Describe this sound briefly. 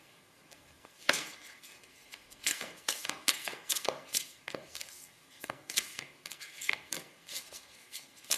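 Tarot cards being handled and laid out on a cloth-covered table.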